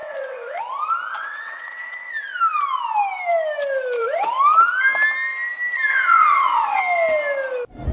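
Police car siren wailing, its pitch rising and falling slowly, twice over. It cuts off suddenly near the end.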